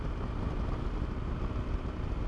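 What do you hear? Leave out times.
Motorcycle being ridden at speed, heard from on the bike: a heavy low rumble of wind noise over the engine.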